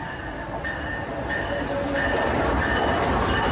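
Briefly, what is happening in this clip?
A train going by on the tracks.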